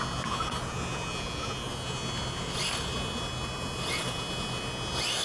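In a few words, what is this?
quadcopter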